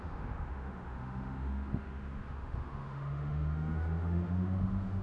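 Low engine rumble from a running engine, its pitch shifting a little, with a few short knocks from the camera being handled.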